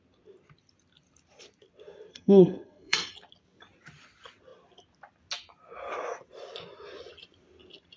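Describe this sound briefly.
A person chewing food.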